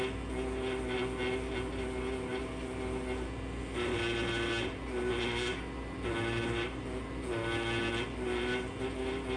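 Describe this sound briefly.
Pneumatic air scribe buzzing as it chips rock matrix off a fossil turtle, its pitch dipping each time the tip is pressed into the stone and rising again as it lifts. A steady low hum from a dust vacuum runs underneath.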